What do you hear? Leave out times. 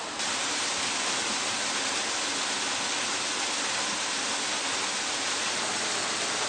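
Thin sandstone-cliff waterfall pouring into a shallow pool.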